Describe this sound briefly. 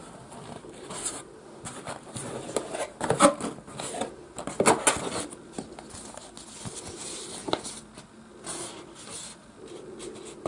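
Cardboard box being opened by hand: irregular scrapes, rubs and sharp taps of card as the lid is lifted off and the inner flaps handled.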